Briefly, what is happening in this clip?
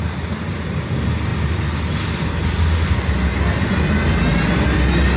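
Scania L113CRL city bus heard from inside the cabin: its rear-mounted 11-litre six-cylinder diesel and drivetrain run under a steady low rumble. A whine rises and falls in pitch several times as the bus speeds up and slows.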